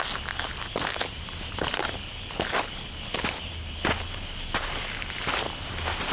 Soundscapes > Other
Footsteps on Gravel Outside near lake. NSW, Australia
Outside, Gravel, Footsteps